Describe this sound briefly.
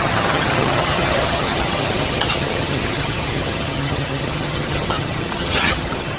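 Steady forest background with small birds chirping.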